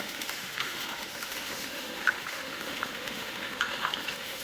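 Chicken pieces deep-frying in hot oil in a wok: a steady sizzle with scattered sharp pops and crackles.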